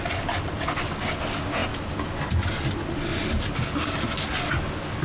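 Wood knocking against a clay cooking stove as a log is laid across its top and shifted into place: a few dull thumps among scattered light clicks.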